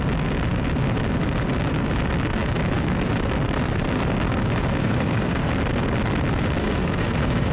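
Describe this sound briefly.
Long March 2D rocket's first-stage engines igniting and running at full thrust through liftoff and ascent.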